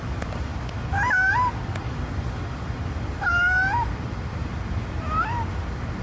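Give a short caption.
Siamese cat meowing repeatedly.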